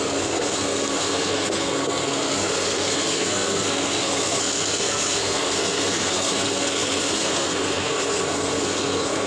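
Bata fish and potato pieces sizzling in spiced oil in a nonstick frying pan while a wooden spatula stirs them, with a few light taps and scrapes of the spatula against the pan in the first two seconds.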